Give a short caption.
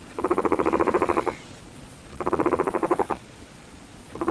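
Guinea pig purring while being stroked.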